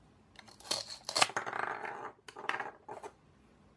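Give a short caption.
Velcro tearing as the two halves of a toy plastic corn cob are pulled apart.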